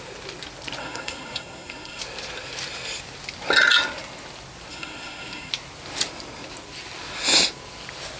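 A metal spoon scraping and clinking against a stainless steel bowl as sticky, sauced instant noodles are slid out onto a cast-iron griddle, with soft squishing of the noodles. There are small clicks throughout and two louder scrapes, about four seconds in and near the end.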